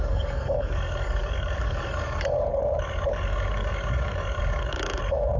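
Huina RC excavator's small electric motors and gearboxes whining as the cab swings and the boom lifts, with short rasping bursts and one brief louder scrape about four and a half seconds in.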